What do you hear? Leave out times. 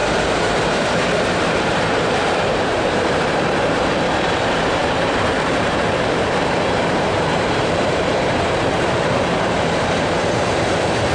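Freight cars of a long freight train, tank cars and covered hoppers, rolling past, their steel wheels running steadily on the rails.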